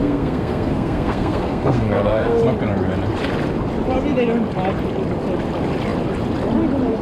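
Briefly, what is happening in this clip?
Sea water sloshing and rushing around a camera held at the water's surface as people wade through a strong current, with wind buffeting the microphone.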